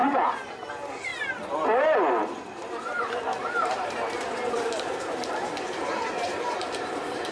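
Men shouting and calling out, with a long falling yell about one and a half seconds in, followed by the steady murmur of a large outdoor crowd.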